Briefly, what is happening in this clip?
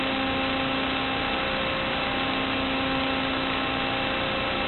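Steady electrical hiss and hum with several fixed tones, one low tone gently pulsing, unchanged throughout: the noise of an analog FPV video link's audio channel as recorded by the receiver, not the quadcopter's motors.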